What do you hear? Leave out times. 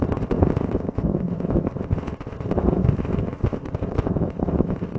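Wind buffeting the microphone of a camera on a moving bicycle: a steady, flickering rush of noise with no break.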